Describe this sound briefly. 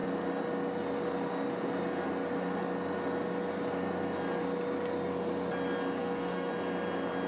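Ventrac 4520 compact tractor's three-cylinder Kubota engine running steadily at working speed with the Tough Cut mower deck spinning, cutting through tall brush. An even, unchanging drone with a constant tone held throughout.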